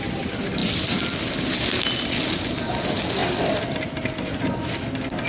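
Crackling rustle of ferrets moving about on pellet litter, with a few sharp clicks.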